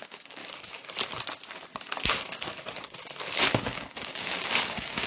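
A mail package of DVDs being torn open and crinkled by hand, in irregular rustling and tearing handfuls, with a single knock about two seconds in.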